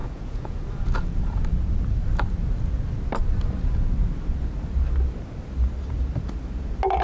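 A small camping gas stove being put together by hand: a few sharp metallic clicks about a second apart, then a louder rattle near the end. Wind rumble on the microphone underneath.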